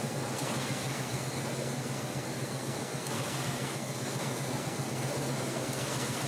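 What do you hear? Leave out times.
1973 Pontiac Trans Am V8 idling steadily, heard close under the hood beside the belt-driven AC compressor.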